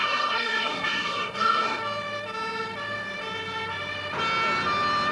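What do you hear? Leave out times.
A fire engine runs with a steady noisy rumble.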